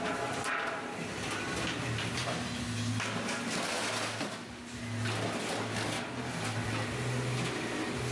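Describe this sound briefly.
Berridge C-21 roll former running a panel job, with continuous rattling and knocking from the machine.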